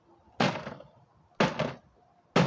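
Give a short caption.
Sledgehammer blows on a toy truck inside a plastic trash can.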